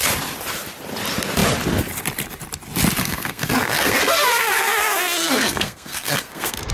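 Footsteps crunching in deep snow, then a heavy zipper on a fabric shelter's door being pulled open for about three seconds, falling in pitch near the end.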